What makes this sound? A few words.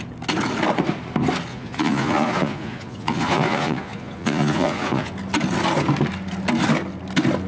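concrete hoe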